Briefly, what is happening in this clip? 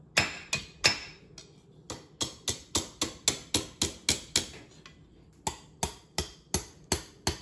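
Hand hammer striking red-hot steel on an anvil face, rolling the bar's end into a tight scroll.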